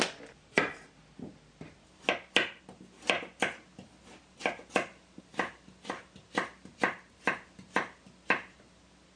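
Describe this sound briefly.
Kitchen knife cutting mushrooms and carrot on a wooden cutting board.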